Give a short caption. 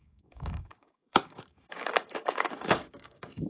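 Clear plastic blister tray crinkling and crackling as it is handled, cut with scissors and pulled apart, with several sharp snips and snaps.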